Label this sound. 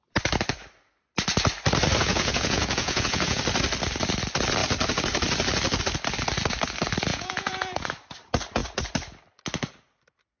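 gunfire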